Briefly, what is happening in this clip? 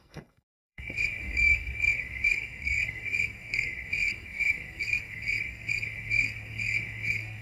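Insect chirping.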